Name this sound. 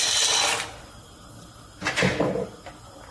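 pasta pouring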